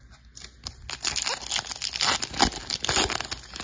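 Foil wrapper of a 2024 Bowman Baseball card pack crinkling and tearing as it is ripped open by hand, starting about half a second in and lasting about three seconds.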